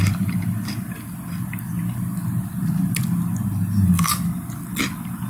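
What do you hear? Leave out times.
Mouth chewing cucumber.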